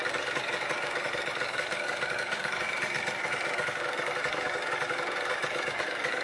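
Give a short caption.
Yamaha Blaster's air-cooled two-stroke single-cylinder engine, freshly rebuilt with a new Namura piston, running steadily.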